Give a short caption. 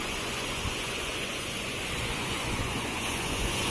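Surf breaking and washing up a sandy beach: a steady rush of sea water that swells and eases with the waves.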